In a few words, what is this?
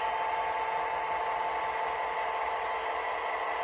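model train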